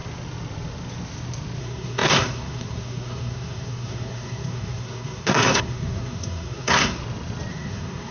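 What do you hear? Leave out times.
Metal duck bill hair clips clinking as they are unclipped and taken out of pinned curls.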